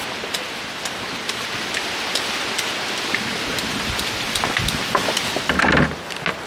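Y-shaped hand peeler scraping a raw carrot: faint scattered scraping ticks, then a run of sharper clicks with a louder knock about five and a half seconds in from handling the carrot and the plastic bowl or colander.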